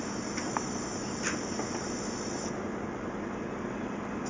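Norfolk Southern diesel-electric locomotives idling with a steady low hum, joined by a high hiss that cuts off suddenly a little over halfway through, and a few light clicks.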